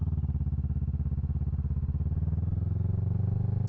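Sport motorcycle engine running steadily under way, its pitch rising a little near the end.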